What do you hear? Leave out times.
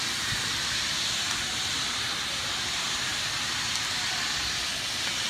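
Steady loud hissing rush from a burning building.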